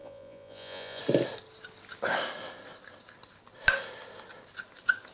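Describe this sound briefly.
A metal utensil clinking and scraping in a glass mixing bowl during stirring.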